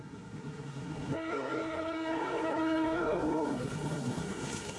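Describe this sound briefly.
An Indian diesel locomotive's horn sounding.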